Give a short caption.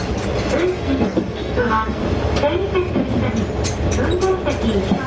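Diesel railcar running along the track, heard from the driver's cab: a steady rumble of engine and wheels.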